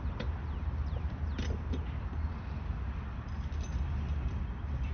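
Freight train cars rolling past: a steady low rumble with a few metallic clanks in the first two seconds.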